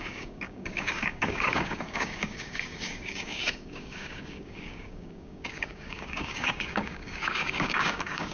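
Thin cardboard box being torn open and crinkled by hand, in two bouts of rustling and tearing full of sharp crackles with a short pause between.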